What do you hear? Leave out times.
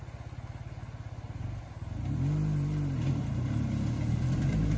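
BMW GS boxer-twin adventure motorcycle running steadily at low revs.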